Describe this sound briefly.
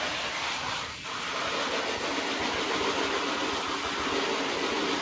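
Handheld shower spraying water onto a TPU-coated polyester dry bag and the tub floor, a steady hiss of falling water.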